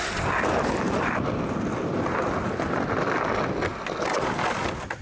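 Skateboard wheels rolling over rough concrete, a steady gritty rumble, with a few sharp clacks of the board against the concrete near the end.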